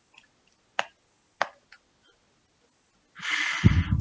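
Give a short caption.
A few sparse computer mouse clicks, single and sharp, spread through the quiet.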